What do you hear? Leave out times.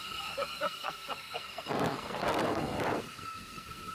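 Zip-line trolley pulleys running along a steel cable with a steady whine, over a constant rush of moving air.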